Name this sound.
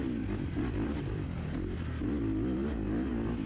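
dirt bike engine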